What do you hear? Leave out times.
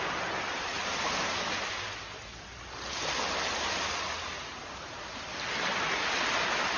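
Surf washing up a sandy beach.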